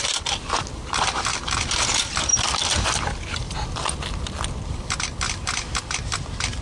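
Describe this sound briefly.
Camera shutters firing in rapid bursts.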